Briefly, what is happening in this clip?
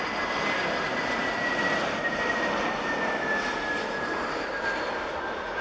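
Airbus A320-family airliner's jet engines on landing approach, passing low and close: a rushing roar with a high whine that slides lower in pitch.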